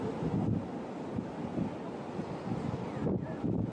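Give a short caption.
Gusty wind buffeting the microphone in irregular bursts, over a steady wash of breaking sea waves.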